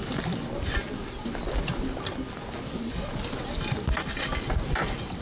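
A few light clicks and knocks over quiet outdoor background noise, the sharpest ones coming close together about four to five seconds in.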